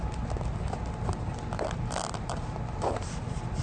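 Pen writing on graph paper: faint scratching of the tip with a few short, sharper ticks, mostly in the second half.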